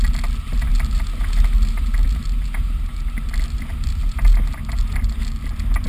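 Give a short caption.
Suzuki Vitara 4x4 driving along a rough, stony off-road track: a steady, uneven low rumble of engine and tyres, with light rattles from the ride over the stones.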